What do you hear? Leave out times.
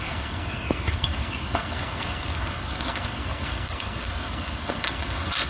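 Sharp metallic clinks from a water well head being worked loose on top of the well casing.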